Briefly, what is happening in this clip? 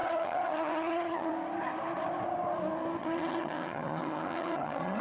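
Several drift cars, Nissan 350Zs among them, sliding in tandem: their engines rev up and down, overlapping one another, while their tyres skid and squeal.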